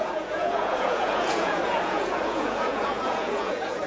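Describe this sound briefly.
Football stadium crowd: a dense, steady babble of many voices chattering and calling out, with no single voice standing out.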